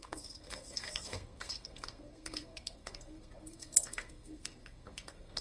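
Empanadas frying in shallow oil over a low flame: faint, irregular crackling and popping of the oil, with a sharp metallic click about three and a half seconds in as kitchen tongs are handled.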